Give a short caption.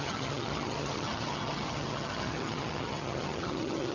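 Swimming-pool water splashing and churning around a swimmer who has just plunged in, a steady rush of water noise.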